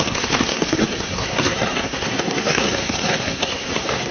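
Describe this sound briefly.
Plastic snack wrappers crinkling and rustling as a crowd of macaques grabs and tears at packets from a cardboard box: a dense, continuous run of crackles.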